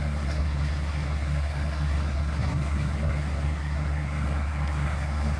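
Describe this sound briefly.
Vehicle engine running steadily with a low, even hum.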